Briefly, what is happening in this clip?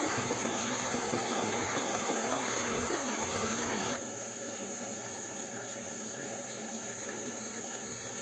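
Night insects chirring steadily in a high, even drone over a steady hiss.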